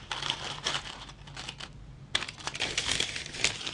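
Baking paper crinkling and rustling as it is pressed around the inside of a perforated metal tart ring, with a brief lull about halfway through.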